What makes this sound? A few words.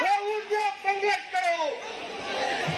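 slogan chanting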